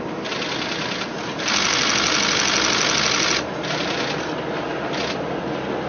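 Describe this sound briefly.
Camera shutter firing in rapid bursts of continuous shooting close by.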